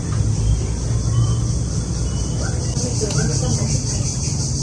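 Steady, high-pitched chorus of insects trilling, with a few faint short chirps in the middle.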